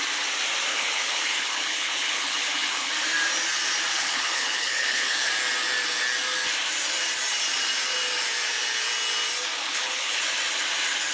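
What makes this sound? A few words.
grinder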